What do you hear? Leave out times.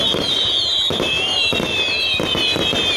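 A fireworks display going off without a break: a rapid barrage of bangs and crackling pops, over a constant shrill whistling from many whistling comets wavering and falling in pitch as they rise.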